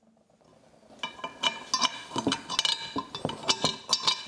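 Steel bolt and washers clinking against the mower's steel handle tubes as the top bolt is fitted: a quick run of small metallic clicks with a light ringing, starting about a second in.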